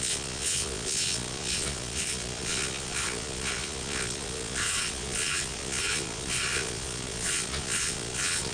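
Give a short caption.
Safety razor scraping through stubble under shaving lather, many short scratchy strokes in quick runs, faint. It is an across-the-grain pass.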